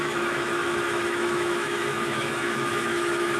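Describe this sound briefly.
Horizontal metal-cutting band saw running, a steady motor hum with a steady tone under the mechanical noise.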